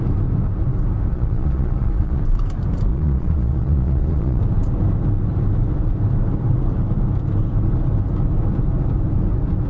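Steady low drone of engine and road noise heard inside a Toyota Yaris's cabin while it is being driven, with a few faint clicks.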